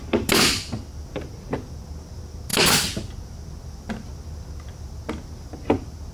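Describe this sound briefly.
Ridgid pneumatic nailer firing nails into oak boards: about ten sharp shots at uneven intervals, each with a brief hiss of air, with a few lighter clicks between them. A faint steady high hiss runs underneath.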